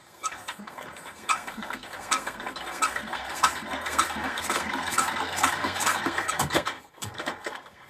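Old stationary diesel engine being hand-cranked without catching: a metallic clack comes about every two-thirds of a second over a low hum, then stops near the end. The engine will not start.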